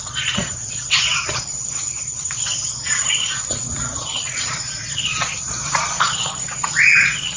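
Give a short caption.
Steady high-pitched insect drone with scattered short chirps and calls.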